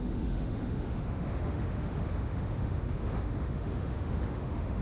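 Riva 68 Diable motor yacht running at speed, about 33 knots: a loud, steady rumble of engine drone, rushing water and wind buffeting the microphone.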